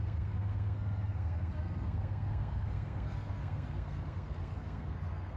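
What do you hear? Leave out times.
Road traffic noise from a busy street.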